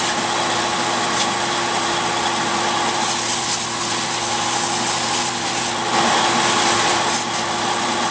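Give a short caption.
Bench belt sander running steadily with a constant motor hum, while a small stick is held against the moving abrasive belt to sand off its bark, adding a rough grinding rasp.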